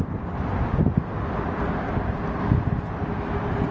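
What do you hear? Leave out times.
Steady distant jet rumble of a four-engine Airbus A340 taxiing, mixed with wind buffeting the microphone.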